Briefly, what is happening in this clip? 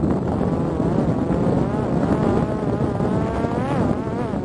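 Parrot Disco fixed-wing drone's electric propeller motor whining.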